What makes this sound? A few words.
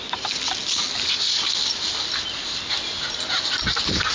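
dog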